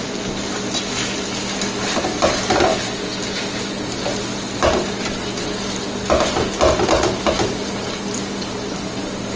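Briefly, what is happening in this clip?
Ground beef (85% lean) sizzling steadily as it browns in a nonstick frying pan.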